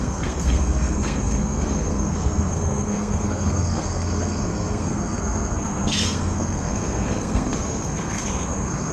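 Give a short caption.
Night insect chorus: crickets keep up one steady, high, unbroken trill.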